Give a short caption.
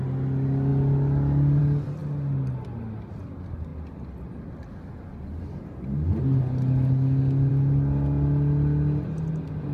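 Chevrolet Colorado 2.5-litre four-cylinder turbodiesel with a remapped ECU, heard from inside the cab as it drives through the gears of its five-speed manual.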